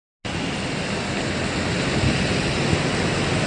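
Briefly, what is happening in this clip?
Road traffic noise.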